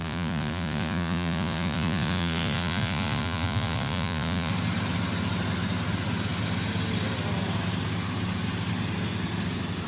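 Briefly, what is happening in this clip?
Gatra rice combine harvester running steadily as it cuts and threshes rice.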